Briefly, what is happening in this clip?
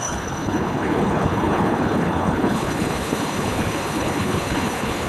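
JR Hokkaido KiHa 40 diesel railcar idling at the platform, a steady engine rumble.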